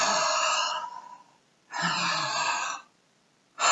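A man breathing forcefully through his open mouth in a deliberate abdominal-breathing drill: three long, loud breaths, each about a second, with short silent pauses between them.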